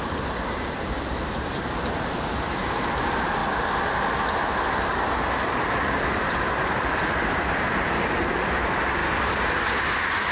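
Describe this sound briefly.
Twin rear-mounted turbofan jet engines (General Electric CF34) of a Canadair CRJ-900 on its landing rollout.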